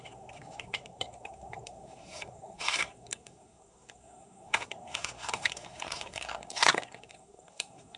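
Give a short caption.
Scattered small clicks and taps of a plastic toy makeup palette case being handled and opened.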